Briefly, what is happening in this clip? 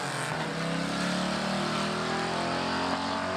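Drag-racing vehicles launching and accelerating hard down the strip.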